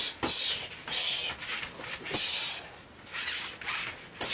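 Bare feet scuffing and stepping on foam floor mats, with gloved punches and kicks landing, as two people run a kickboxing drill: a string of short rubbing swishes and soft knocks, the loudest about two and a half seconds in.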